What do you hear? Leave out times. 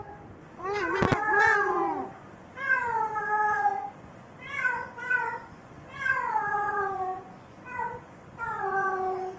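Cat yowling over and over in long drawn-out calls, typical of a female in heat.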